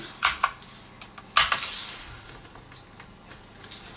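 A few computer keyboard keystrokes as a number is typed in: two light clicks near the start, then a sharper key press about one and a half seconds in, followed by a brief hiss.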